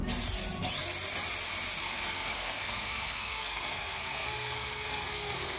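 Corded electric drill from The Black Tools boring through a metal plate with an 8 mm bit, its motor running steadily under load. The noise steps up just under a second in and stops just before the end.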